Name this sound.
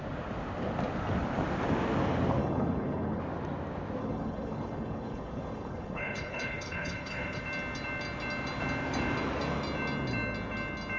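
crossing bell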